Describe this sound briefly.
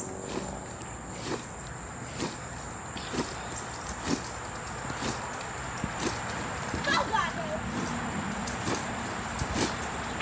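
Trampoline bouncing.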